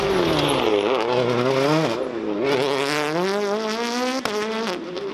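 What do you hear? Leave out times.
Hyundai i20 WRC rally car's turbocharged 1.6-litre four-cylinder engine at full attack, its revs climbing and dropping again and again as it accelerates, shifts and brakes through tight corners.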